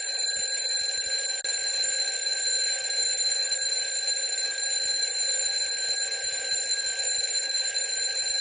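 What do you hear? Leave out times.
Junghans twin-bell mechanical alarm clock ringing without a break, its hammer striking rapidly between the two metal bells on top to give a steady, high metallic ring.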